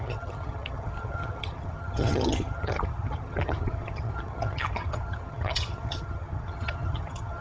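Close-miked biting and chewing of a baked bun: sharp, crackly mouth clicks, with a louder bite a little over two seconds in, over a steady low hum.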